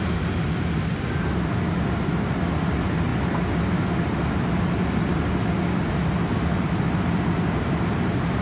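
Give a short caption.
Steady cabin noise inside a Boeing 787-8 in flight: a low, even rumble of airflow and its Rolls-Royce Trent 1000 turbofans, heard from a window seat beside the engine, with a faint steady hum under it.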